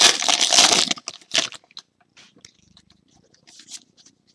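Foil trading-card pack wrapper crinkling loudly as it is torn open for about the first second, with a shorter crinkle just after, then faint rustling and small clicks as the cards are slid out.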